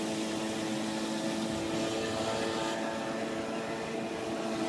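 Moped engine running at a steady speed while riding, with wind rushing over the microphone; the wind noise swells for about a second, two seconds in.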